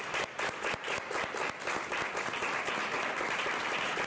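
Audience applauding, loud and sustained, with single claps standing out in the first couple of seconds before it fills in.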